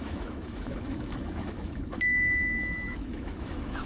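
Steady low wash of the sea against a tetrapod breakwater. About two seconds in, a single clear bell-like ding rings out and fades over about a second.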